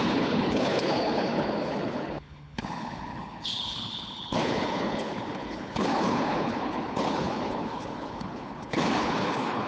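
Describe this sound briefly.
Tennis rally on an indoor court.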